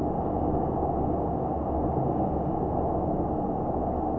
North Pier Light, South Haven, Michigan, USA - North Pier Light
Geophone recording from North Pier Light. Very windy. Waves crashing over pier.